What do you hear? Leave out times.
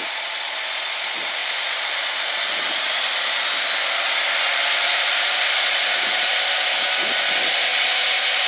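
Diesel engines of a two-car JR KiHa 47 railcar train running under power as it pulls away.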